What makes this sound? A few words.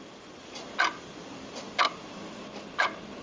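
clock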